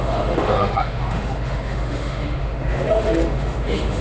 neoscenes: Eldorado, waiting for dinner